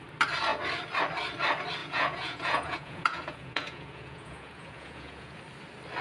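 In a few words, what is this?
ladle stirring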